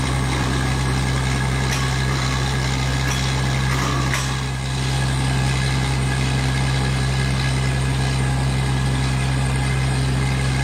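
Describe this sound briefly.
Truck-mounted water well drilling rig running during a test drill, its engine and compressor giving a loud, steady drone with a few brief dips in level.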